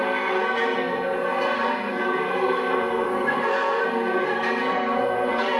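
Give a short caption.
Several large swinging church bells ringing together in a peal, a dense, steady stream of overlapping strikes over many sustained, ringing tones.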